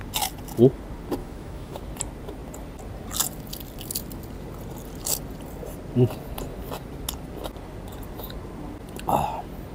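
Close chewing and crunching of crispy pata (deep-fried pork knuckle) in the mouth: quiet, irregular crackles and wet smacks, with a few short hummed "mm" sounds.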